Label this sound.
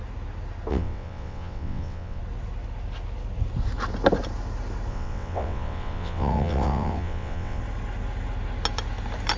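plastic bag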